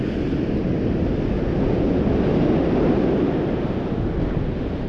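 Strong wind blowing across the microphone: a steady, deep rush of noise with no breaks.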